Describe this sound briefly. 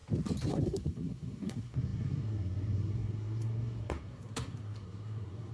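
A few sharp knocks.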